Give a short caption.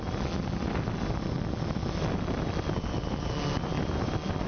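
DJI Phantom 2 quadcopter's four electric motors and propellers buzzing steadily in flight, heard close up from its onboard camera, with wind rushing over the microphone. A thin high motor whine runs through it and shifts in pitch a couple of times.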